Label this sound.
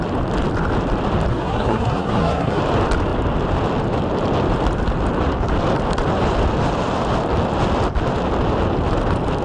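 wind noise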